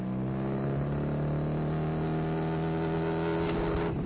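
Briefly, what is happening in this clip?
Motorcycle engine heard from the passenger seat while riding, its note rising slightly in pitch as the bike pulls along in gear.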